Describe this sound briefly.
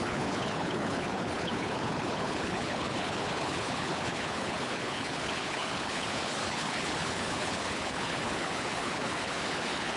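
Steady rushing of surf breaking on a rocky shore.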